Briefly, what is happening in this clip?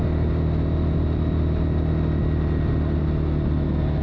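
Hisun Tactic 550 ATV's engine and CVT running steadily while cruising on asphalt, heard from the front rack, with the variator fitted with heavier 21 g rollers.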